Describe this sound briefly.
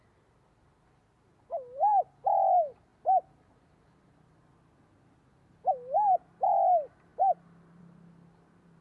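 Spotted dove cooing in the high-pitched 'son' voice.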